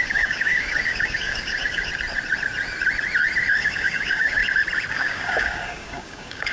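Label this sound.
birds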